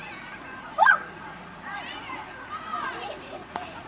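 Many young children's voices calling and chattering as they run past on grass. About half a second in, one loud rising shout or squeal stands out above the rest.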